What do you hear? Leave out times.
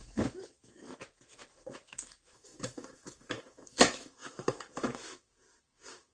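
Sticky tape being cut and torn off a box with a knife: irregular scratches, clicks and tearing.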